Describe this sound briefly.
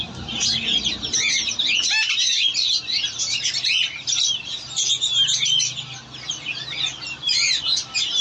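Caged Alexandrine parakeets and other birds squawking and chirping without a break, many calls overlapping.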